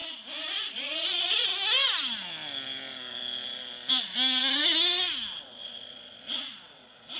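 Traxxas Revo nitro RC truck's small two-stroke glow engine revving in repeated bursts, its pitch sweeping up and falling back to idle between them, with a steady high whine underneath.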